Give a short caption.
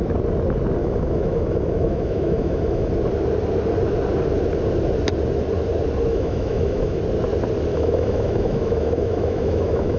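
Steady low rumble of city street ambience heard from a moving camera.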